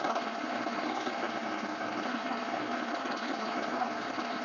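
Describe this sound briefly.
Film projector running.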